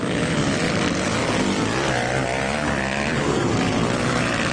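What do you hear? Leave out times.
Motocross dirt bike engines racing on a dirt track, revving up and down through the gears as the bikes ride through a turn and past. The engine pitch keeps rising and falling, with the tones of more than one bike overlapping.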